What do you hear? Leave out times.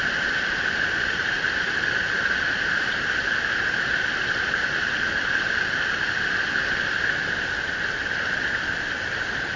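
Shallow stream water running steadily over stones in riffles.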